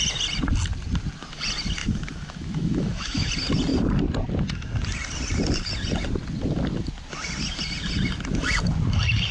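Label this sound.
fishing reel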